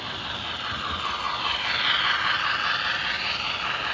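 Model train running along its track as it comes out of a tunnel and passes close by: a steady rattling whir of wheels on rail joints and motor. It grows louder over the first two seconds and then holds.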